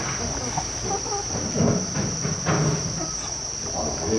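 Insects chirring steadily at one high pitch, with a few faint soft sounds as vinegar is poured into a duck's held-open bill.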